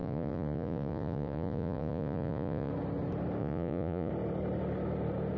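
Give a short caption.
Motorcycle engine running at riding speed, with wind noise on the bike-mounted camera's microphone.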